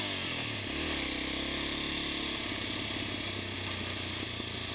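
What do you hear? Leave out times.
Honda NX250's single-cylinder four-stroke engine running on the move over a dirt trail, with steady wind hiss.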